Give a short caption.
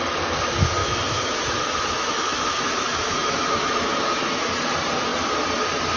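Hand-held hair dryer running steadily as it blow-dries hair: a constant rush of air with a steady high whine through it.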